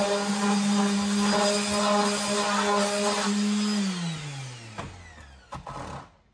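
Handheld random orbital sander running steadily against the cut edge of a plastic milk crate. About four seconds in it is switched off, and its hum falls in pitch as it spins down, followed by a few light knocks.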